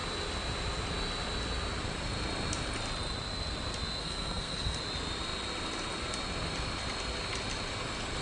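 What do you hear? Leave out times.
Hacker A60-16L brushless electric motor on an 8S battery spinning a homemade six-blade carbon-fibre propeller at steady speed, with a steady high whine. A 6-32 bolt through one blade throws the prop out of balance, so the rig is shaking hard on its mount.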